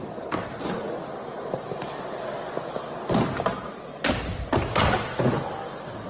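Skateboard wheels rolling on smooth concrete, broken by several sharp clacks and knocks of the board hitting the ground and a ramp edge.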